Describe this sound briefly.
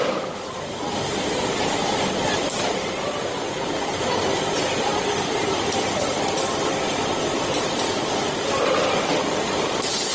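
Industrial steam iron hissing in bursts as it presses fabric on a pressing table.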